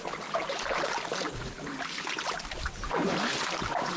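Water splashing and sloshing in irregular bursts as people wade and work by hand in a shallow river.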